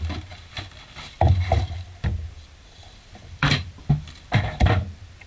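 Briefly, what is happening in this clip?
Boxed fishing-lure packages and shredded paper filler being dumped and pulled out onto a wooden desk: a series of sharp knocks and thuds as things hit the desktop, with paper rustling between them.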